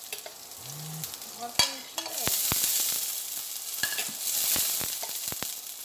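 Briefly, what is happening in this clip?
Garlic and red chili frying in butter in a stainless steel pan, sizzling steadily while a spatula stirs and clicks against the pan.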